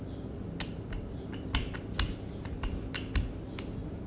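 Wooden rolling pin rolling out dough on a steel worktable: a series of irregular sharp clicks and knocks as the pin and its handles strike and shift on the table, over a steady low hum.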